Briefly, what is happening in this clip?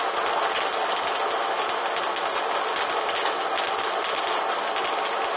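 Small flames burning along hanging dark strips: a steady low hiss dotted with many small crackles and a few sharper snaps.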